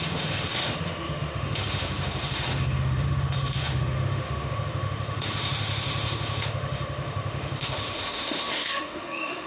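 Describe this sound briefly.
Stick (arc) welding on steel fence rails: the arc crackles and sizzles in short irregular runs, with a few sharp metallic clicks standing out as the loudest sounds.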